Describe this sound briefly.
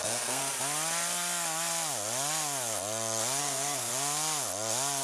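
Two-stroke chainsaw bucking logs into firewood.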